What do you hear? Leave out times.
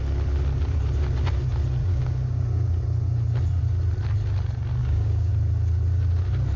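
Off-road vehicle engine running while driving slowly up a rocky dirt track.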